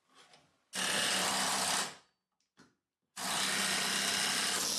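Pneumatic air chisel hammering in two bursts, about a second and two seconds long, driven into the gap between a stuck front wheel bearing and its hub housing to free it.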